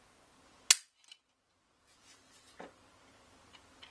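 Ruger 22/45 Lite dry-firing as a trigger gauge pulls the trigger through its break: one sharp click as the hammer falls about a second in, then a softer knock about two seconds later. The trigger, with its sear and trigger bar polished, breaks at about three and a half pounds.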